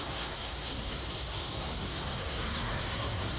北里村, Taimali Township - Cicadas
Cicadas and traffic sound, The weather is very hot
Zoom H2n MS +XY